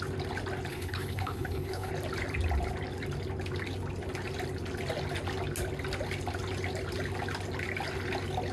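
Steady hum of a running motor with a whooshing hiss, a soft thump about two and a half seconds in and a sharp click about five and a half seconds in.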